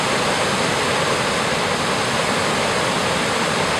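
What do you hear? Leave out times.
Waterfall cascading over stepped rock ledges into a pool: a steady, loud rush of water.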